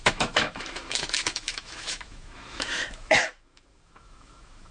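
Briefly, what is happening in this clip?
Plastic candy wrapper crinkling and tearing as a packet of gummy candies is pulled open, in several spells with short pauses.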